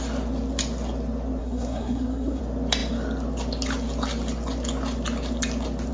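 Close-miked eating of a sub sandwich: biting, chewing and wet mouth smacks, with scattered soft clicks as the soft bread is pulled apart. A steady low hum runs underneath.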